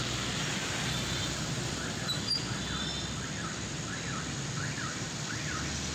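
Road traffic noise with motorbikes passing. From about two seconds in there is a repeating warbling tone, falling and rising about one and a half times a second, with a couple of brief high chirps.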